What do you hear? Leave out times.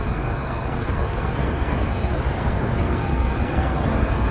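Night-time insect ambience: crickets chirping steadily in a high band.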